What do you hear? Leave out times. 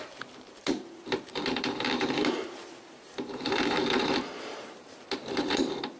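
A small hand tool scraping and clicking against the edge of a metal workpiece's threaded bore while the lathe chuck is turned by hand, to knock down high spots and tool marks.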